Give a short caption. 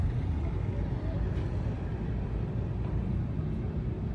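Outdoor harbourside ambience: a steady low rumble, with faint voices in the background.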